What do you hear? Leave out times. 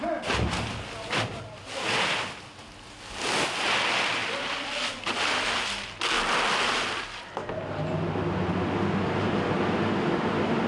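In-shell peanuts being shovelled in a drying bin: a rushing rattle of shells in several bursts.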